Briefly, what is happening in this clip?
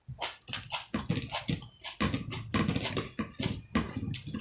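Close-up eating sounds: many short wet smacks and clicks of chewing.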